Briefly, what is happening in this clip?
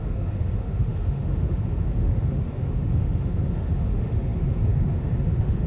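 Road noise inside a moving car's cabin: a steady low rumble of tyres and engine at cruising speed.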